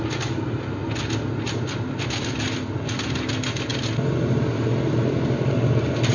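IKEA UNDERVERK recirculating cooker hood fan blowing, with a sheet of paper held in its airstream fluttering and rattling in quick clusters of clicks. About four seconds in, the fan steps up from second to third speed and its hum grows stronger.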